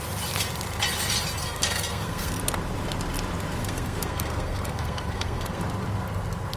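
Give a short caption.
Coal forge fire crackling and hissing as it is built up into a working fire, over a steady low hum, with several short louder rushes of noise.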